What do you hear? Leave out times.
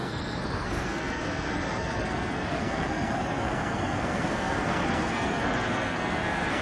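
Steady roar of ocean surf breaking on a rocky shore.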